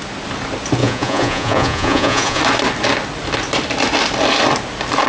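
Handbag being handled: rustling of the bag and a few short light clicks and knocks from its straps and fittings, the loudest a little under one and a half seconds in.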